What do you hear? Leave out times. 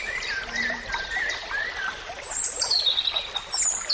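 Birds chirping and singing in short repeated phrases over a steady hiss of running water.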